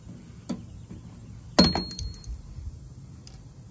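A plastic push-pin retaining clip snapping out of the aluminum skid plate under clip-removal pliers: one sharp crack about two seconds in, a short high metallic ring and a few lighter clicks after it. The owner thinks the clip broke as it came out.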